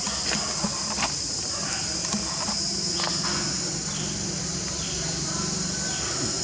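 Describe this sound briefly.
Insects shrilling in a steady, unbroken high-pitched drone, over a low steady hum.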